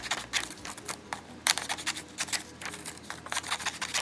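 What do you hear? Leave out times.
Scissors snipping slits into a folded sheet of black paper, a run of short, irregular cuts with paper rustling as the sheet is handled and turned.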